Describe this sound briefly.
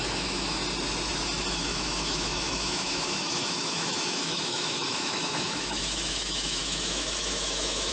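Drill press running with a hole saw cutting into a wooden board.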